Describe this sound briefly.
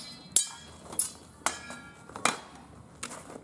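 Steel sword blades and bucklers clashing in a fast sword-and-buckler exchange.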